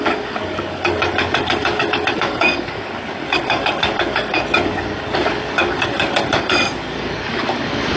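Hydraulic rock breaker on a Volvo crawler excavator hammering rock: four bursts of rapid, evenly spaced blows, about eight a second, each burst lasting one to two seconds. The excavator's diesel engine runs steadily underneath and between the bursts.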